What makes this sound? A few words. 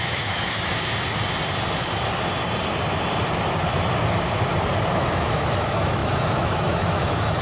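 jet engine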